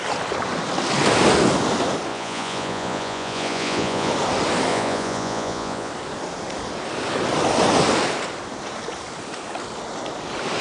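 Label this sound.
sea waves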